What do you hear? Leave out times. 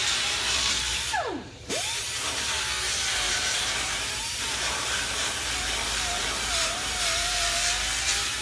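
Angle grinder grinding the coating off the inside of a car's rear wheel well down to metal, its pitch wavering under load.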